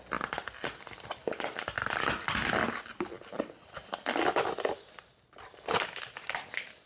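Clear plastic wrapper on a Maruchan Instant Lunch noodle cup being torn open and peeled off by hand. It crinkles and crackles in irregular bursts.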